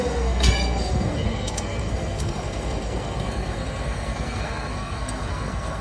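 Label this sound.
truck engine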